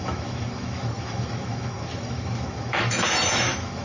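A sharp knock about three seconds in, then a brief ringing clatter of dishes clinking together.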